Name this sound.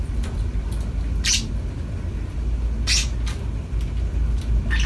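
parakeet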